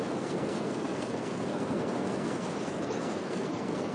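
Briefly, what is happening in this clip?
Steady rushing of wind and water around a moving sailing catamaran.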